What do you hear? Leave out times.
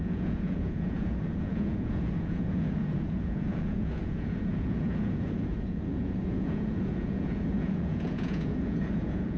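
Electric tram X1 (466) heard from its driver's cab while running along street track: a steady low rumble of its motors and wheels on the rails. A few brief higher-pitched sounds break in.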